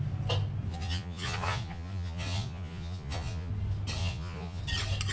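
Metal spoon scraping against a clay mortar and clinking on a plastic bowl while salad is scooped out. It comes as a string of short scrapes and clinks about once a second, the loudest near the end.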